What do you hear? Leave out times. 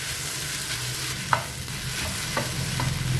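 Sliced okra and onion stir-frying in a hot pan on high flame: a steady sizzle.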